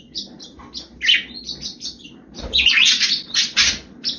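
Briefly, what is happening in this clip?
Cockatiel bathing in a shallow dish of water: repeated bursts of splashing and wing fluttering, with chirping.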